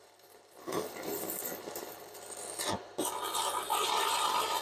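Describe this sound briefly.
Stick-welding arc crackling and hissing as a 10-gauge electrode burns along a steel bar, run from a Fugu TB-250 DC inverter welder.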